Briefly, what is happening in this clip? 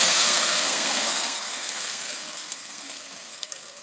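A pan of burning cooking oil erupting into a fireball as water is poured into it.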